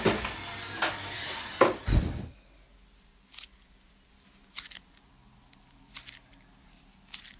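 Slime being handled: a run of sharp sticky clicks and a thump about one and a half seconds in. The sound then drops suddenly to quiet, and green slime squeezed in a fist gives faint clicking squelches about once a second.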